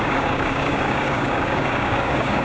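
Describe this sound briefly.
Helicopter engine and rotor noise heard from aboard, a loud, steady rush.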